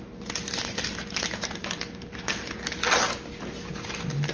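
Foil booster-pack wrappers crinkling and crackling as Magic: The Gathering packs are handled and opened, in irregular rustles with a louder crackle past the middle.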